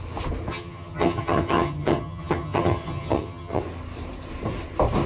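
Scattered light clicks and rustles of handling and movement close to the microphone, over a faint low hum.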